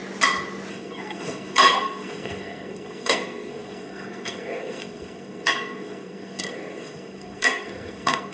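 A handful of sharp clinks and taps of a plate, about eight, irregularly spaced, as a pancake is tossed off it and caught again. A low steady hum runs underneath.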